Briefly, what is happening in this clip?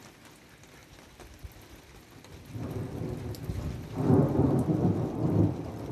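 Rain falling steadily.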